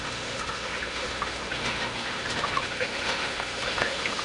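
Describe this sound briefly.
Water trickling from a seep among rocks and plants.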